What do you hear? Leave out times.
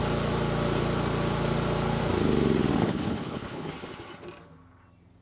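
Homemade band sawmill's 6.5 horsepower gas engine shutting off and winding down with falling pitch.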